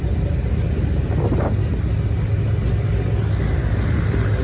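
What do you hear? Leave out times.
Passenger ferry under way.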